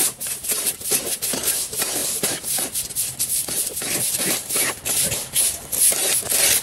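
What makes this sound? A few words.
scraping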